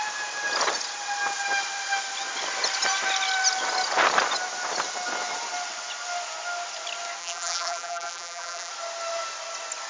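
Rustling and a couple of crackling knocks, loudest about four seconds in, as a wooden swarm box is handled among tree branches. Over this runs a steady whining tone that slowly falls in pitch, from an unidentified distant source.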